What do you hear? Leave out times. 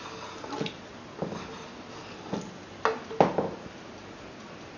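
A white spoon stirring soup in a multicooker's inner pot, with scattered clinks and knocks against the pot.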